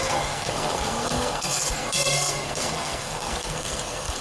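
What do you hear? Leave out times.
Chopped onions sizzling in hot oil in a metal kadai as they brown. A metal spatula scrapes the pan several times as it stirs them.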